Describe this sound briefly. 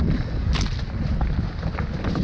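Mountain bike rolling over a rough, stony dirt trail: tyres crunching on gravel and the bike rattling, with frequent sharp knocks and a low wind rumble on the microphone.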